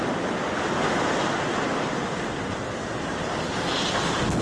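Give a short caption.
Explosive demolition charges going off in a sharp volley.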